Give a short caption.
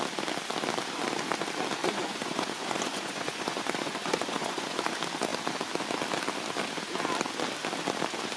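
Heavy rain falling steadily: a dense, even patter of drops.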